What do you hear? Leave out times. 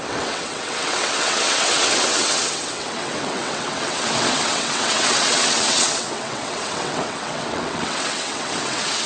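Storm surf breaking against a seawall and washing across a flooded promenade: continuous rushing water that swells several times into louder, hissing surges as waves crash. Strong wind blows across the microphone.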